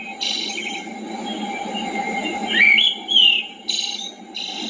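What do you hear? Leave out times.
Wild songbirds singing in a mountain forest.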